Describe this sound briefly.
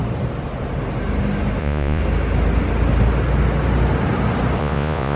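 Steady motor hum with a low rumble and hiss.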